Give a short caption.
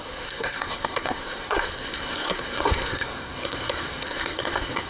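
Mountain bike rolling down a dirt trail, with irregular sharp knocks and rattles from the bike jolting over bumps over a low, steady tyre-on-dirt rumble.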